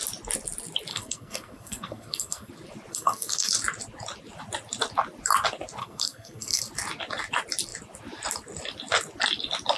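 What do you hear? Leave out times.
Close-miked eating of mini Thai durian: biting and chewing the soft fruit flesh, with many short mouth clicks and smacks.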